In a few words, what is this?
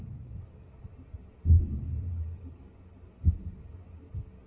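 thump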